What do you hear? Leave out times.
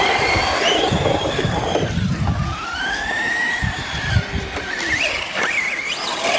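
Several radio-controlled trophy trucks racing on a dirt track, their motors whining in rising and falling pitch as they speed up and slow down.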